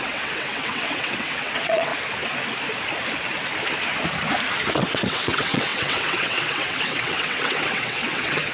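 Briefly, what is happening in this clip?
Shallow stream running steadily over rocks.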